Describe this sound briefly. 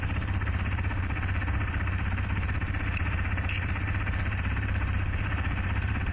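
ATV engine running steadily, loud and close, with a constant deep hum and no change in pace.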